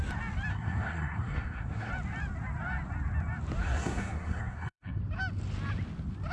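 A flock of geese calling overhead, many short overlapping honking calls, with a brief break in the sound about four and a half seconds in.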